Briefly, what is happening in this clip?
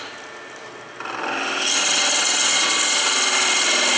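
Turning tool cutting a fibrous Banksia pod spinning on a wood lathe.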